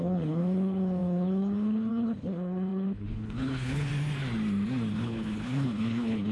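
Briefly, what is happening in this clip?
Rally cars on a gravel stage, one after another: turbocharged four-cylinder engines, among them a Škoda Fabia R5 and a Hyundai i20 R5, revving hard, the pitch rising and falling again and again through gear changes and lifts, with gravel thrown up by the tyres. The sound breaks off and jumps to another car several times.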